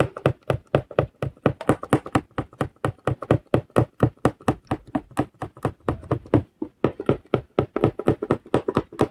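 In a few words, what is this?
punch needle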